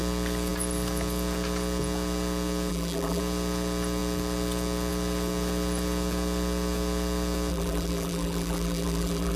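Steady low electrical mains hum on the audio feed, unchanging throughout.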